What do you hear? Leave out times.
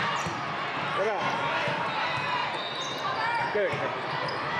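Indoor volleyball play echoing in a large hall.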